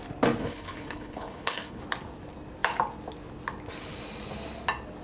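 A spoon knocking and clinking against a ceramic bowl as paneer cubes are stirred into a thick yogurt and spice marinade: about six separate knocks, with a brief scraping about three and a half seconds in.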